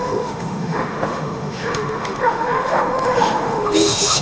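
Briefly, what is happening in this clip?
A Beauceron making soft whines and yips.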